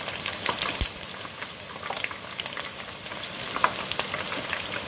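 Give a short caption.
Chicken wings deep-frying in the basket of an electric deep fryer: a steady sizzle of bubbling hot oil with scattered crackling pops.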